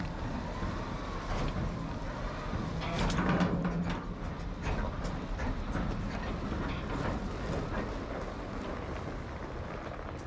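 Volvo A40G articulated dump truck's 13-litre diesel running as it rolls slowly over rubber mats on gravel. The big tyres crunch the gravel and the mats clack and crackle under the tandem wheels, loudest about two and a half to three and a half seconds in.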